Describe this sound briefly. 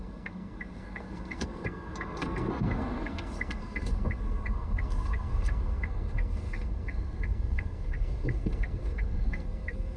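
Inside a car cabin.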